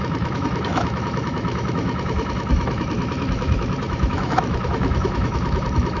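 A small engine idling steadily, with a faint click now and then.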